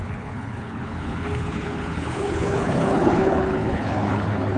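Motor-vehicle noise from road traffic: a steady low hum, with a passing vehicle swelling to its loudest about two and a half seconds in and then fading.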